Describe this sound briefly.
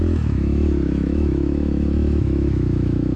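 Honda CRF 250F dirt bike's single-cylinder four-stroke engine running at a fairly steady pace while riding a trail, with occasional knocks and rattles.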